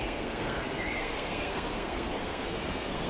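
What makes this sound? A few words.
outdoor ambience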